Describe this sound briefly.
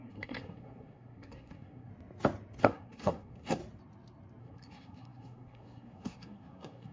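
Four sharp taps.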